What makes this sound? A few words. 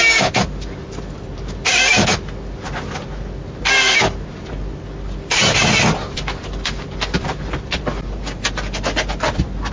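cordless drill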